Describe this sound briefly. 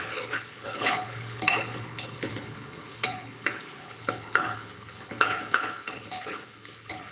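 Sliced onions frying in oil in an aluminium pressure cooker, sizzling, while a steel spoon stirs them and scrapes and clicks against the pot.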